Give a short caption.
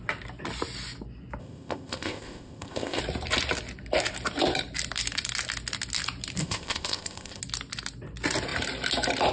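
Wrapping of a giant surprise egg being torn open and crumpled by hand, in repeated bouts of crackling with short pauses in between.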